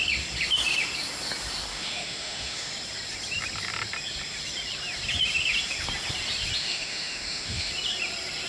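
Wild birds on a forested mountainside chirping in short, scattered calls, with a steady high-pitched insect drone underneath.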